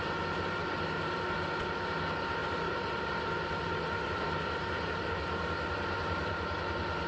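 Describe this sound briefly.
Metal lathe running steadily, its motor and gear train humming, while a large twist drill in the tailstock cuts into the centre hole of a spinning steel locomotive wheel.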